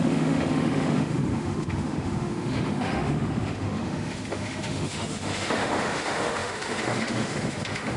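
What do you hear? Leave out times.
JCB backhoe loader's diesel engine running steadily as it works.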